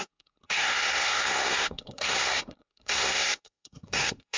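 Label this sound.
impact wrench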